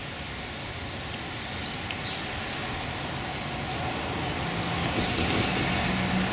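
Distant steam locomotive approaching, its sound growing slowly louder, with a few faint bird chirps.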